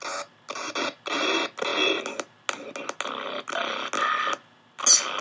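Soundtrack of the Adobe Flash Player promo video streamed through a remote desktop session, coming through choppy: thin-sounding chunks of about half a second broken by short dropouts. The dropouts are the sign of a slow, high-latency 3G-type connection starving the audio stream.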